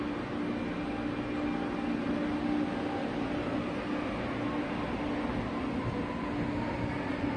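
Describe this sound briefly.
CPTM suburban electric multiple-unit train running close by over a rumble of wheels on rail, its motors whining in several glides that fall in pitch.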